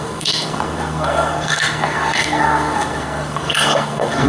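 A small child chewing a mouthful of broccoli, with a few sharp crunches.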